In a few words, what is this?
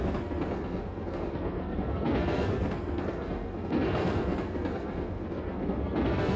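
train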